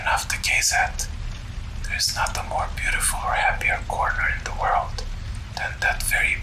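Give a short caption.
A person whispering in three stretches of speech, over a steady low rumble from a background fire ambience.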